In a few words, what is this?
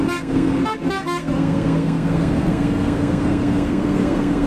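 bus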